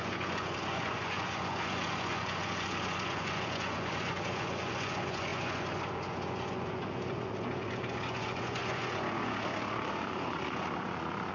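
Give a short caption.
Trailer-mounted brush chipper running steadily at working speed, its engine's drone under the noise of branches being fed through and chipped.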